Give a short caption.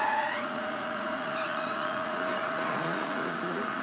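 Canister vacuum cleaner (SHARP EC-KP7F-A) running, its hose nozzle sucking at the fabric of a skirt.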